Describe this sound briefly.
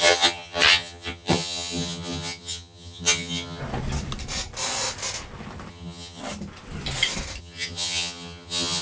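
Small hard objects and tools being handled and set down on a workbench: irregular clicks, knocks and clatter.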